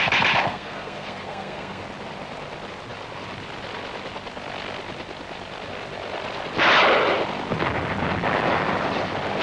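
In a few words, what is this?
machine gun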